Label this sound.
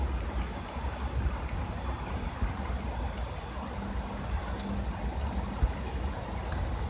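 insect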